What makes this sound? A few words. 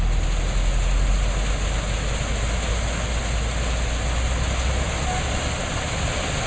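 truck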